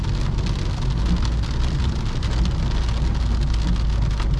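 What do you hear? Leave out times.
Ford Focus 1.6 petrol four-cylinder car on the move: a steady low engine drone that shifts in pitch a few times as engine speed changes, under a steady hiss of road noise.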